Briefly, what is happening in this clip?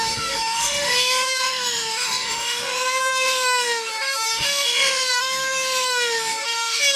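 Two control-line combat model planes' small two-stroke glow engines running at very high revs, two high-pitched whines that waver and cross in pitch as the planes circle.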